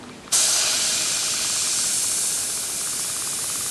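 Badger Sotar 2020 airbrush spraying primer, a steady hiss of compressed air through the nozzle that starts abruptly about half a second in. The needle is set for the airbrush's finest spray.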